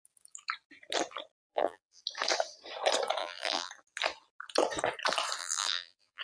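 Close-miked chewing and mouth sounds of a person eating chicken curry with pulao and puri: irregular short wet smacks and bites, coming thicker and louder near the end.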